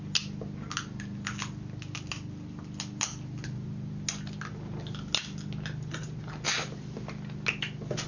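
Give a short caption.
Snow crab leg shells being cracked and snapped apart by hand.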